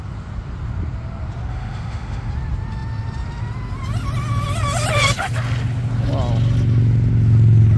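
Electric RC tunnel-hull racing boat on a speed sprint: its motor whine climbs steadily in pitch as it speeds up and closes in, with a brief loud rush about four and a half seconds in as it passes close. A steady low rumble takes over in the second half.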